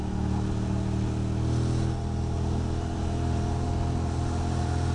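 2006 Ducati Monster 620's air-cooled L-twin engine running at a steady cruising speed, its pitch holding level.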